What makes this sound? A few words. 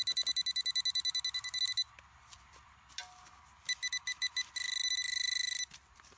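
pinpointer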